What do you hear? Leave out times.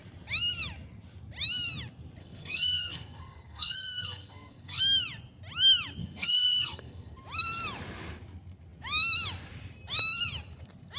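Newborn kittens mewing: high, thin cries that rise and fall in pitch.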